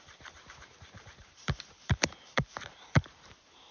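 About six sharp, irregular taps on a tablet's touchscreen, starting a little over one and a half seconds in.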